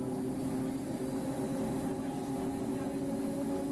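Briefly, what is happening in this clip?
CPTM Série 1700 electric multiple unit standing at the platform, its motor equipment running with a loud, steady hum made of several held tones over a low rumble.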